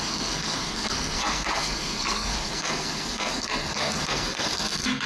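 Corn stir-frying in a pan: a steady sizzle with irregular clicks and taps, as of a spatula against the pan. A voice starts just before the end.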